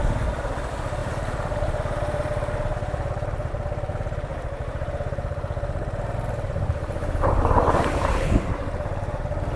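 Motorcycle engine running at low speed as the bike rides slowly through floodwater, a steady low rumble with a constant whine above it. A brief louder rush of noise comes about seven seconds in.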